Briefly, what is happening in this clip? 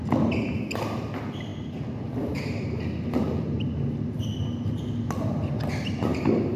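Badminton rally.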